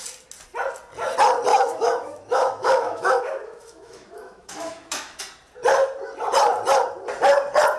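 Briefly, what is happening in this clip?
Kennelled dogs barking repeatedly, with many overlapping barks.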